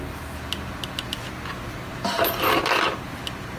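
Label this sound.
laptop parts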